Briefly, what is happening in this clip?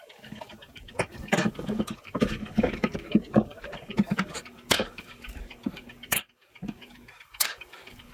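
Clamps and cabinet panels being handled, with irregular knocks and rattles.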